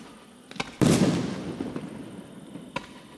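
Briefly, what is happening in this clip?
Aerial firework shells bursting in a display.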